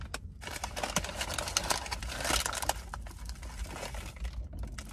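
Paper bag crinkling and rustling in irregular crackles as a piece of donut is pulled off inside it.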